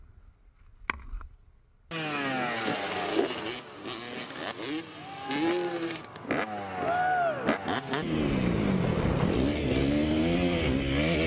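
Dirt bike engines revving hard, their pitch climbing and dropping again and again as the riders accelerate and shift. The engines come in suddenly and loud about two seconds in, after a quieter stretch with a single sharp click.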